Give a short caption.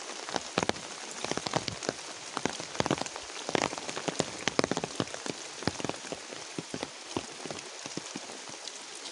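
Steady rainfall: an even hiss with many distinct, close drop hits scattered through it.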